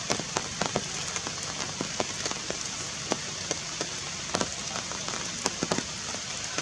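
Forest ambience: a steady hiss with scattered sharp ticks and pops, several a second at irregular spacing.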